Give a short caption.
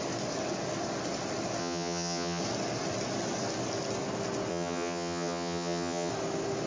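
Small electric motor of an N-scale Fleischmann model locomotive running on the track, a steady whine over an even hiss.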